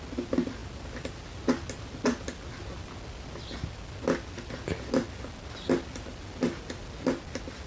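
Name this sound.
wall clock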